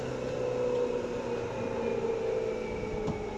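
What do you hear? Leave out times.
Seibu 2000 series electric train heard from inside the car: running noise of wheels on rail, with the hum of the traction motors and gears.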